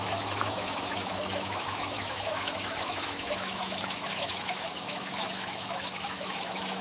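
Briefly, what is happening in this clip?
Water trickling and splashing steadily from a glass-block water-wall fountain into its pool.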